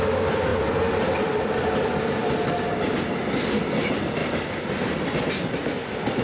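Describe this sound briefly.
Electric freight train passing close by.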